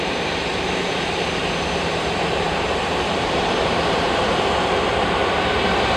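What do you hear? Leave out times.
Airliner engines running as the aircraft taxis, a steady rush that slowly grows louder, with a faint whine.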